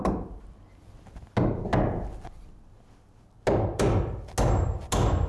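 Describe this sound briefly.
Steel framing hammer driving a nail into a wooden joist overhead.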